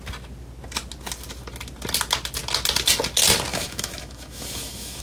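Plastic comic book bags crinkling as bagged comics are handled, a run of crisp crackles through the middle, loudest about three seconds in.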